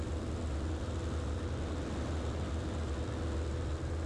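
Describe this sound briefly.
Cessna 140A's single piston engine and propeller droning steadily in flight, a constant pitched hum over rushing airflow, heard from a camera on the right wing.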